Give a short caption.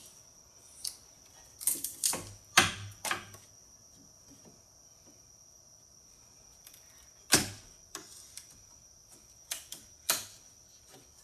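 Homemade lever-action kindling splitter in use.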